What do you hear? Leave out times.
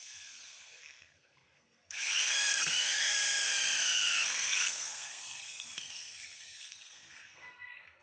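Handheld electric drill whining at full speed as it bores through an aluminium satellite-dish rib, in two runs.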